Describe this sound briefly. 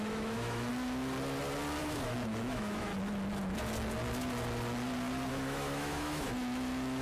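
Rally car engine heard from inside the cabin, held at high revs under hard acceleration.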